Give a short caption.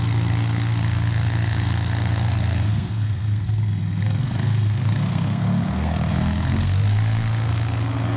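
Homemade paramotor's single-cylinder four-stroke engine, fitted with a chambered aluminum muffler, running at high throttle; the throttle is eased back and opened again a few times, so the pitch drops and climbs.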